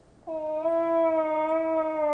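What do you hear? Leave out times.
A hunter's voiced moose call through a hand-held yellow calling cone, imitating a cow moose.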